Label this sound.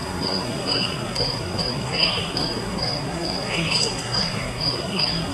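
ventilation system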